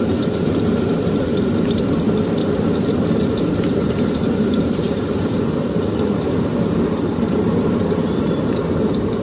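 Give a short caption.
Chopped garlic deep-frying in hot vegetable oil: a steady bubbling sizzle with scattered small crackles and pops.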